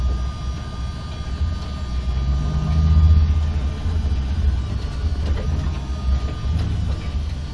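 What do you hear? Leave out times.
Truck driving inside a parking structure.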